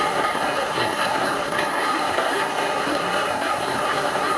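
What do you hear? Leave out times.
Milling machine cutting a keyway into an 8 mm turned, ground and polished steel shaft with a 2 mm three-flute end mill: a steady, loud machining whine made of several held tones.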